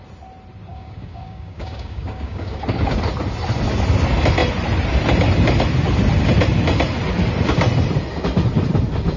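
A level-crossing bell dings about twice a second. Then, about three seconds in, a JR Shikoku 2700 series diesel train passes close by, loud, its wheels clacking over the rail joints. The sound drops off suddenly just before the end.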